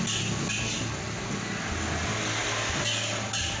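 Nasi goreng being stir-fried in a wok over a gas burner: a steady rushing sizzle with a low hum, broken by a few short scrapes of the metal spatula against the wok.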